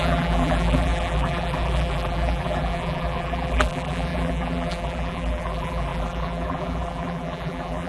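A 4x4 off-roader's engine running steadily as it drives through mud and water, the wheels churning and sloshing; the sound slowly fades as the vehicle pulls away. A single sharp click about three and a half seconds in.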